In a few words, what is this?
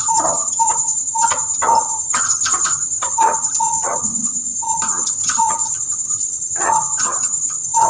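partridge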